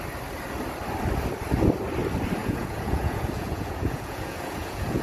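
Diesel engine of a MAN semi-truck running at low revs as the truck creeps forward, with a short louder knock about two seconds in.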